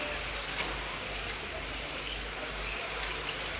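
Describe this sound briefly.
Several 1:10 electric RC touring cars racing, their motors giving high whines that rise and fall as they accelerate and slow through the corners, over a steady low hum.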